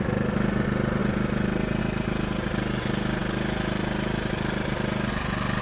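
Small gasoline generator running steadily, powering a photocopier.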